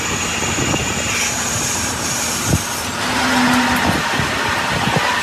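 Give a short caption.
Steady workshop din with frequent short metallic clinks and knocks from tools and cast-iron donkey water pump parts being handled and fitted together.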